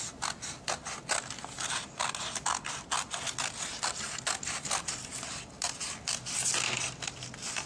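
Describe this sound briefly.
Scissors cutting paper.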